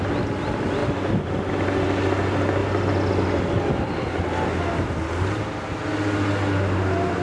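Diesel engines of excavators and a crawler bulldozer working, a steady low drone that shifts in pitch a little near the middle, with wind noise on the microphone.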